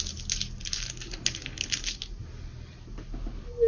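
Plastic wrapper of an individually wrapped hard apple candy being torn open and crinkled, crackling for about two seconds before the handling goes quieter.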